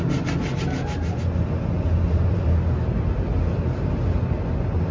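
Hand sanding block with coarse 80-grit paper being rubbed back and forth over body filler on a car's quarter panel: quick rasping strokes, about seven a second, stopping after about a second and a half. A steady low hum runs underneath.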